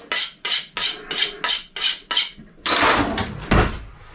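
Kitchen knife being sharpened, a quick run of short metal-on-metal strokes at about four a second, followed by a longer scrape and a single knock.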